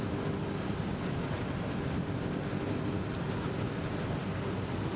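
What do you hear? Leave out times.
Mercedes-Benz C63 AMG's 6.2-litre V8 running hard at a steady high speed, its note barely changing, under loud wind and road noise inside the cabin. The car is sitting on its 250 km/h speed limiter and can go no faster.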